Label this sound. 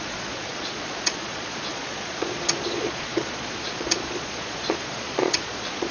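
strobe light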